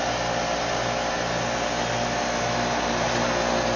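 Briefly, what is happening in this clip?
Lennox 4-ton condensing unit running steadily: the condenser fan blows air over the hum of its scroll compressor.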